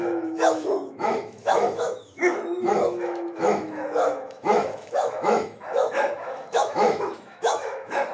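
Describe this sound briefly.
Many shelter dogs barking in their kennels, a continuous overlapping din of barks and yips. Four long howls run through it, each sliding slightly down in pitch.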